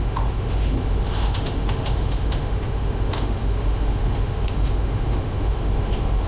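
Low steady room hum with a scattering of light clicks and taps, a cluster of them a second or two in and a few more later.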